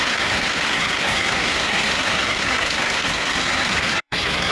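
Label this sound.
vehicle engine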